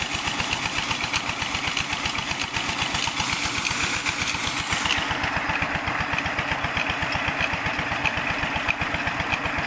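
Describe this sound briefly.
Single-cylinder diesel engine running steadily while driving a tubewell pump, its fast even beat mixed with the rush of water gushing from the outlet pipe into a brick tank.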